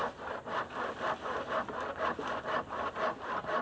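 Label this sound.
rake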